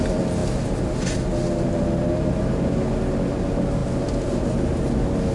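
Car driven slowly, heard from inside the cabin: a steady low engine and road hum with a faint whine running over it.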